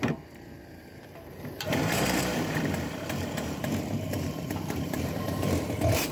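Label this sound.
kart engine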